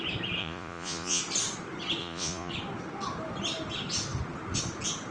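Small birds chirping in the background: a dozen or so short, high chirps at irregular intervals, over a faint low rustle of handling.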